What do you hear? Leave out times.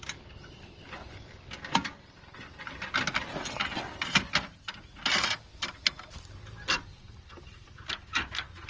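Irregular metallic clicks and clanks from a camping trailer's steel jack stands being lowered, adjusted and pinned into place.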